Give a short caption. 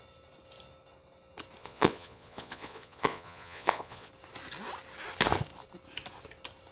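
Sealed cardboard box of card packs being pried open by gloved hands: plastic wrap peeling and glued flaps tearing loose in a series of sharp snaps and cracks.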